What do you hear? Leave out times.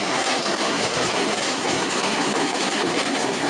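Passenger train running along the track, its wheels clattering over rail joints over a steady rumble, heard from a carriage window.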